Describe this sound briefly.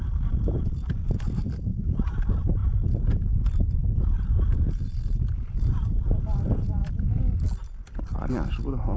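Steady low rumble of a small wooden boat under way on a river.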